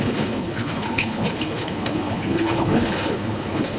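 Buckwheat galette sizzling on a hot crêpe griddle, with frequent light scrapes and taps of metal spatulas against the griddle as the filled galette is worked and turned.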